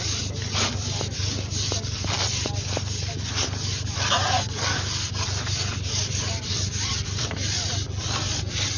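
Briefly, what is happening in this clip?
Steady scratchy rubbing noise with frequent small crackles throughout, over a low steady hum.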